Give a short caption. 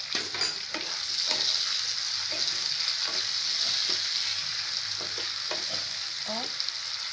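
Cut potatoes and onions sizzling in hot oil in a frying pan while a wooden spatula stirs and scrapes them, with scattered knocks of the spatula against the pan.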